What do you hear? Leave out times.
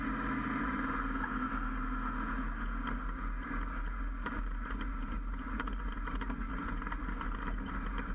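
Ford F-150 prerunner driving off-road, heard from the front wheel well: a loud, steady rumble of wind, tyres on dirt and engine, with scattered short knocks from gravel and the working front suspension.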